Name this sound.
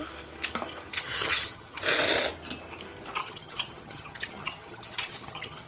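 noodle slurping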